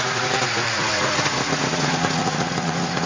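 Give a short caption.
Arctic Cat ZR 900 snowmobile's two-stroke engine coming off the throttle as the sled pulls up close.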